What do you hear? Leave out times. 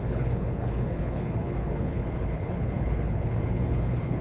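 Running noise inside a Keikyu New 1000 series train car driven by a Toyo IGBT-VVVF inverter.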